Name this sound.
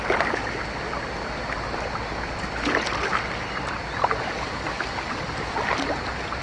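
kayak paddle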